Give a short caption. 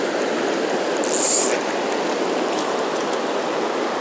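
Firehole River's fast, riffled current flowing steadily past the bank, a constant water noise.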